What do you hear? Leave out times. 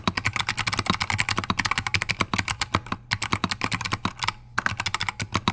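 Typing on an Alps64 custom mechanical keyboard with modded Alps White switches and Apple Extended Keyboard II (AEKII) keycaps: a dense run of key clacks, broken by a few brief pauses.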